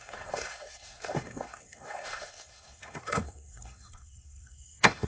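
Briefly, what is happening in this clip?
Hands splashing and sloshing water in a shallow stream, in two long runs of irregular splashes with a short pause between them.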